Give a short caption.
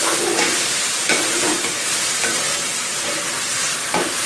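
Stir-fry sizzling in a nonstick wok while a wooden spatula stirs and scrapes through glass noodles, cabbage, shrimp and pork in a little liquid. The sizzle hiss slowly eases off, and a few sharper knocks of the spatula stand out in the later part.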